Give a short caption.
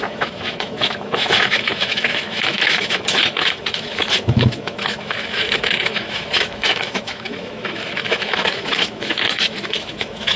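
A sheet of white paper being folded and crinkled.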